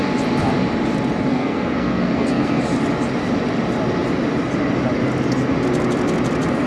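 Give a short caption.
Jet engines of a Boeing 787 running as it is pushed back by a tug: a steady jet roar with a high whine.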